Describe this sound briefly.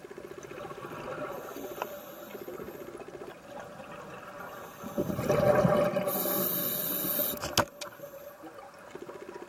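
Scuba breathing heard underwater through a regulator.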